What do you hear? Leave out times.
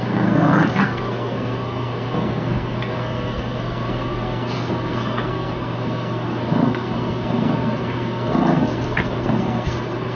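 Yorkshire terrier puppies growling and yipping in play, in short scattered bursts.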